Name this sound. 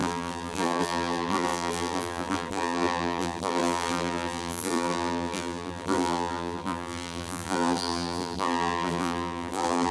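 tennis ball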